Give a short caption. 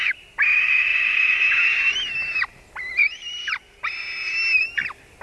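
White-tailed eaglets begging for food while being fed, a run of high, drawn-out whining calls.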